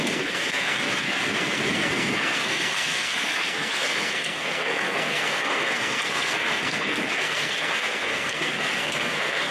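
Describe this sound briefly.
Demolition excavators working grapple attachments against a brick building, their diesel engines running under a continual clatter and rattle of bricks, wood and debris being pulled down and dropping, with scattered knocks and crunches.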